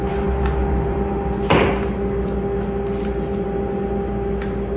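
A paintbrush works white acrylic paint onto a canvas on an easel, giving faint light ticks. One sharp knock comes a little under one and a half seconds in. A steady low hum runs underneath.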